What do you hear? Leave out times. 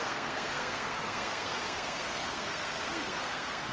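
Steady hiss of heavy rain and floodwater running across a street.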